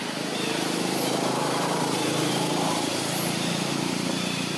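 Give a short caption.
A motor vehicle's engine passing.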